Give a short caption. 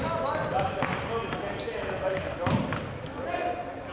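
Basketball game sounds in a gym: a ball being dribbled on the hardwood court, with spectators' voices and shouts echoing through the hall.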